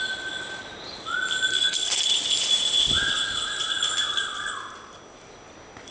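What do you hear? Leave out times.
Three steady whistled notes.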